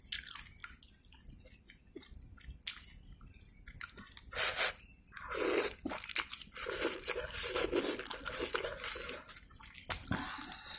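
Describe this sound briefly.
Close-miked mouth sounds of eating spicy instant noodles and shrimp: irregular wet chewing and smacking.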